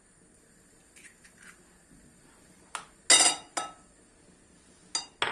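Sharp clinks and knocks of kitchen bowls as an egg yolk is added to a glass mixing bowl of yogurt and flour and a small bowl is set down on the stone countertop. A loud cluster comes about three seconds in, with a few more clinks near the end.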